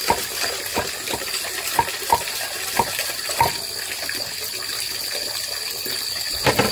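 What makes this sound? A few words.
water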